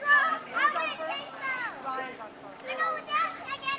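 Spectators' chatter, with high children's voices talking and calling out over one another.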